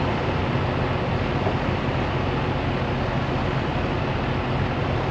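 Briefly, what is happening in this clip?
Semi truck's diesel engine running steadily at low revs while the rig is maneuvered slowly.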